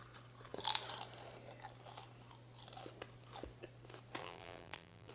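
A mouthful of popcorn being chewed, faint crunches and small clicks that come a little louder about a second in.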